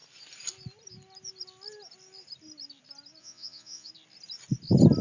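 Small birds chirping and twittering in quick, high notes, over a lower drawn-out call that bends slightly in pitch. Near the end, loud rumbling bursts break in.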